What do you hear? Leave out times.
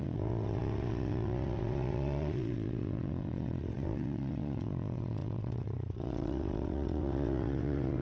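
Dirt bike engine running under way, its pitch climbing and dropping again and again as the rider accelerates and eases off.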